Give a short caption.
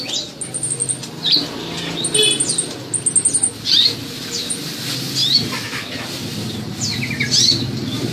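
Purple-throated sunbird chirping in quick runs of short, sharp, high notes, with a steady low rumble in the background.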